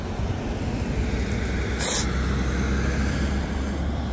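Steady low rumble of road traffic, with one short, sharp hiss about two seconds in.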